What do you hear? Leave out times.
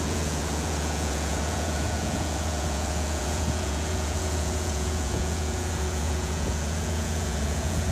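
Bobcat S450 skid-steer loader's engine running steadily while its rotary broom sweeper attachment spins, scrubbing loose dust and grit off a gravel road base.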